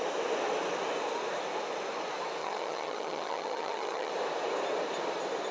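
Steady beach ambience: a constant wash of surf-like noise with a faint murmur of distant voices.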